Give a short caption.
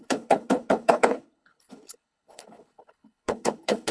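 Hammer driving nails into the plywood panels of a bed box: a quick run of about eight ringing blows, a pause.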